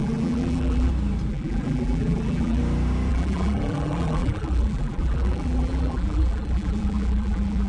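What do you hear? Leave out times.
1973 Camaro Z28's V8 with a lumpy cam, heard from inside the cabin while driving.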